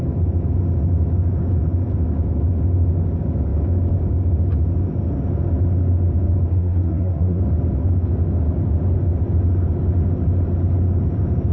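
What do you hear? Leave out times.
Train running along the line, heard from inside the driver's cab: a steady rumble with a strong low hum.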